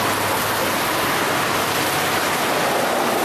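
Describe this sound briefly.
Busy city street traffic: a steady hiss of vehicles on a wet road.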